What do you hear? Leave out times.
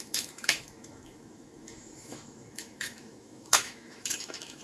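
Egg being cracked and its shell pulled apart by hand over a plastic mixing bowl: a few faint, sharp clicks and crackles of shell.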